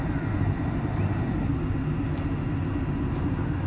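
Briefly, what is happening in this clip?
Diesel railcar's engine running as it draws slowly into a terminus and stands, a steady low drone throughout.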